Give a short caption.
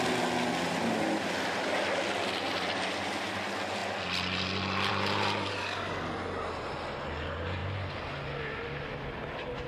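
Several racing trucks' turbodiesel engines running hard on a circuit, a steady drone whose notes step up and down in pitch as the trucks accelerate and shift.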